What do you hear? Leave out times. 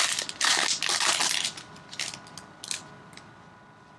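Trading-card pack wrappers being torn open and crumpled by hand, in irregular crinkling bursts with short quiet gaps between them.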